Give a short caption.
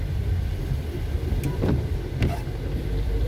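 Car running in rain, heard from inside the cabin: a steady low engine and road rumble with scattered sharp ticks.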